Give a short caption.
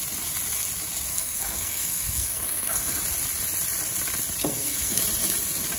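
Chicken and kabab meat sizzling on the hot grates of a gas barbecue grill, a steady hiss, with a few sharp clicks of metal tongs against the grate as the chicken pieces are turned.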